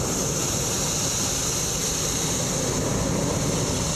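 Hot air balloon's propane burner firing in one long, loud, steady blast.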